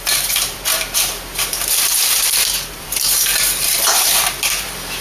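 Crisp fried tortilla chips being picked up and laid into a glass baking dish: irregular crackling rustles and light clicks against the glass.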